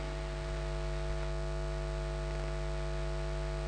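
Steady electrical mains hum with several steady higher tones above it, and a faint click about a second and a quarter in.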